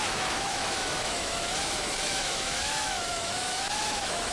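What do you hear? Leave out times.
FPV racing quadcopter's motors and propellers whining, the pitch wavering up and down continuously with the throttle over a steady rushing hiss.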